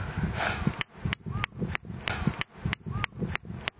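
Camp hammer driving a tent peg into the ground: a quick run of about a dozen sharp strikes, roughly three a second, starting about a second in.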